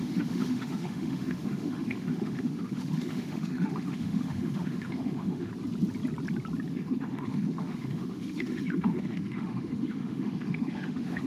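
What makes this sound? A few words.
water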